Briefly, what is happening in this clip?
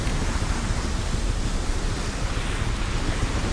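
Sea water rushing and breaking along the hull of a sailboat under way, with wind buffeting the microphone in a heavy low rumble.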